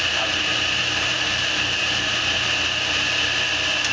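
Table saw with a 10-inch blade running free at full speed, a steady high whine over a low motor hum. A faint click comes near the end, and the whine then starts to drop as the blade begins to coast down.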